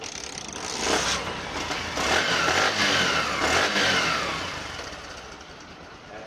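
Bajaj Platina 110 motorcycle's single-cylinder engine starting and being revved several times, its pitch rising and falling. It drops back toward idle near the end.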